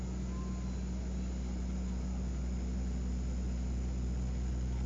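Inside the passenger cabin of a turboprop airliner: the engines and propellers give a loud, steady drone with a deep, even hum, growing slightly louder about halfway through.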